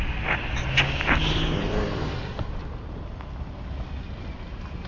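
Vehicle driving slowly, engine and tyre noise heard from inside the cab, with a few knocks and rattles in the first couple of seconds; the sound grows quieter partway through.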